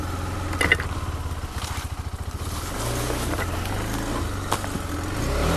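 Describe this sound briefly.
KTM 390 Adventure's single-cylinder engine running at low, steady revs off-road, with a few sharp clicks and scrapes over it.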